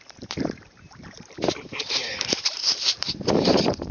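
Water sloshing and splashing around a landing net as it is handled beside a boat, with irregular knocks and a rougher, louder stretch of splashing from about halfway through. Wind buffets the phone's microphone.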